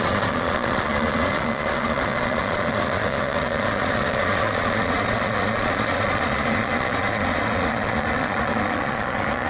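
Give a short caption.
New Holland CR 10.90 combine harvester at work in wheat.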